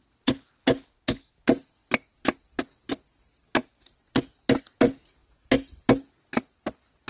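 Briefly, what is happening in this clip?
Machete chopping green bamboo against a wooden log.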